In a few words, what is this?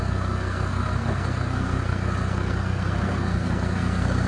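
car engine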